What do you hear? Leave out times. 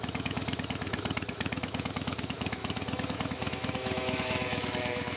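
Harley-Davidson Softail Night Train's V-twin engine idling steadily.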